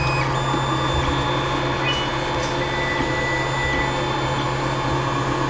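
FDM 3D printer running a print: its stepper motors whine in short tones that keep changing pitch, over a steady low hum.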